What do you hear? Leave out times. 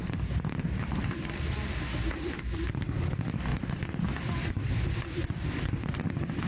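Fireworks display at full intensity: a dense, continuous barrage of aerial shells bursting with many sharp bangs and cracks, over a steady rush from ground-level fountains and comets.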